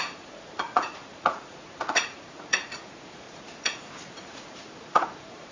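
Irregular clinks of a ceramic bowl, about ten in six seconds and some with a short ring, as hands toss raw chicken pieces in seasoned flour and knock the chicken and fingers against the bowl.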